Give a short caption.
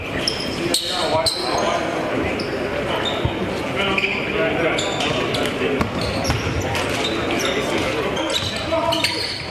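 Basketball practice gym: balls bouncing on the hardwood floor with repeated sharp knocks, over a steady layer of indistinct players' voices, echoing in a large hall.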